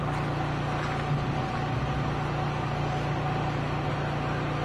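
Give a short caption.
Steady low hum of idling cars.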